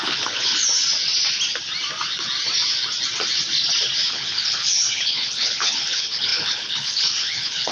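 Steady high-pitched insect drone from the trees, with a few short bird chirps over it.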